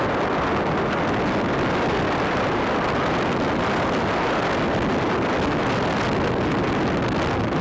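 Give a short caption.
Loud, steady wind rushing over the microphone, with the running noise of the vehicle carrying the camera underneath, as it moves along a paved road.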